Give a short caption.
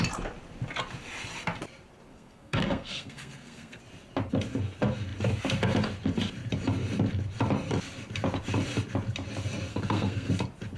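Knocks and clatter of a wooden dowel against its wooden stand, with the rubbing of a floured noodle-dough sheet as it is wound and handled on the dowel.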